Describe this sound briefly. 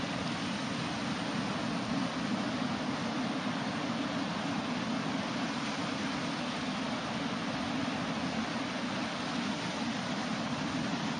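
Ocean surf breaking and washing in over rocks and sand, a steady rushing of foaming water with no distinct pauses between waves.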